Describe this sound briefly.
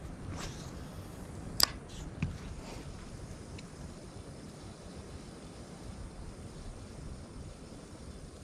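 A few sharp clicks and taps from handling a spinning rod and reel.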